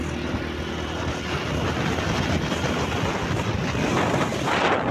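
Wind buffeting the microphone on a moving motorbike, a steady rush over the low hum of the engine.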